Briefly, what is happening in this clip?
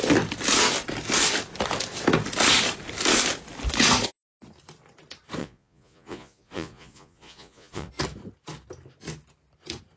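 Hands poking and squeezing foamy slime in a bowl: a dense run of crackles and small pops.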